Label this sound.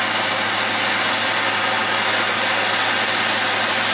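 propane torch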